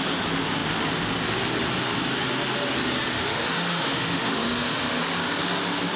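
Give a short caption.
Bulldozer monster truck's supercharged V8 engine running hard and revving up and down.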